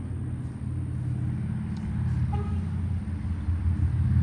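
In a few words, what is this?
engine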